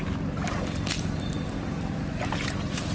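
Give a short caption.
Water splashing and sloshing in a plastic tub as macaques plunge in and climb out.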